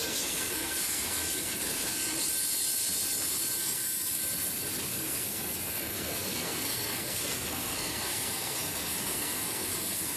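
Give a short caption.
CN freight train passing close at speed.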